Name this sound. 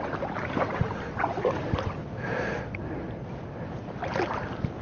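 footsteps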